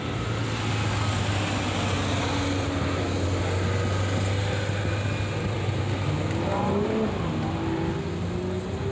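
A car engine running with a steady low rumble.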